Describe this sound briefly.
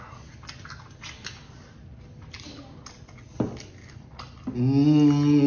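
Close-up eating sounds: chewing with small wet clicks and lip smacks.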